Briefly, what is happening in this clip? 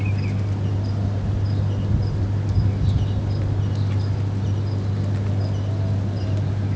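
House sparrows chirping.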